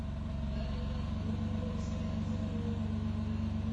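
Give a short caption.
BMW M4's S55 twin-turbo straight-six, breathing through an ARMYTRIX valved exhaust, starts with a short loud burst and settles into a steady deep idle.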